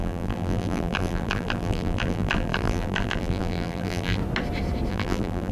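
Chalk writing on a blackboard: a string of short taps and scratches, thickest in the middle, over a faint steady hum.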